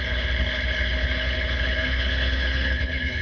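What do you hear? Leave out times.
Engine of a 2013 Radical SR3 RS race car running at high revs, around 7,500 rpm on the dash.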